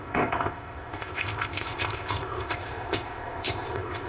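Aftershave splash bottle being handled and opened, with hands working the splash: a sharp click about a third of a second in, then faint rustling and small clicks, and another click near the end.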